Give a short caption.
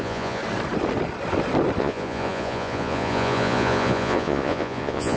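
Motorcycle ride in traffic close behind a tank truck.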